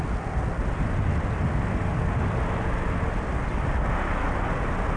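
Steady outdoor rumble, uneven and strongest in the low end, with no distinct events.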